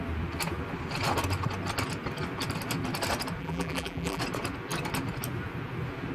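Coloured pencils clicking and clattering against one another as a new one is picked out of the set, a burst of small, irregular clicks lasting about five seconds.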